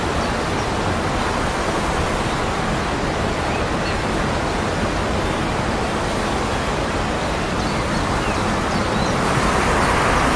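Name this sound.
ambient noise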